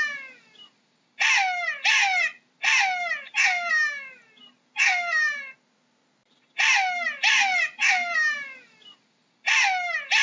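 Jackal calling: about a dozen short, high cries, each sliding down steeply in pitch, given in quick bouts of one to three with brief pauses between.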